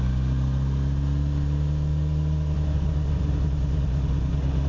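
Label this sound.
motorcycle engine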